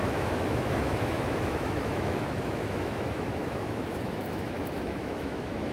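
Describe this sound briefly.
Ocean surf.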